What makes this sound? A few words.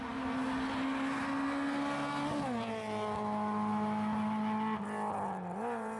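race car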